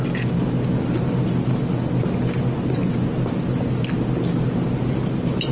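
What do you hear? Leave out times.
Metal fork clicking and scraping against a plate at irregular intervals, about a dozen short clicks, over a steady low hum.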